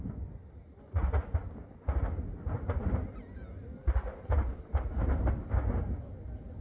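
Aerial firework shells bursting in quick succession: a string of deep booms, a dozen or so, bunched in clusters.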